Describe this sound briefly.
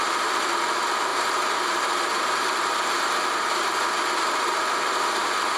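Film projector running, a steady mechanical whir with a light rattle that does not change from shot to shot.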